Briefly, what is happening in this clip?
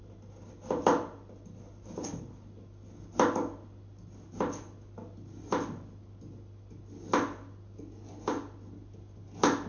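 Chef's knife slicing a carrot into rounds on a wooden cutting board.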